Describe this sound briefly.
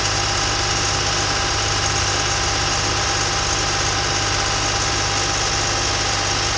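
Fendt 200-series tractor's diesel engine running steadily under way, heard from inside the cab.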